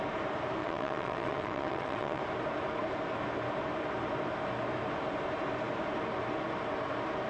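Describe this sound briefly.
Axelson gear-head engine lathe running steadily with its chuck turning: a constant mechanical hum with several steady held tones in it.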